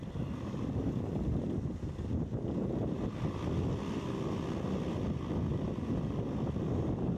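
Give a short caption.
Strong wind buffeting the microphone: a loud, steady, rough rush that flutters irregularly.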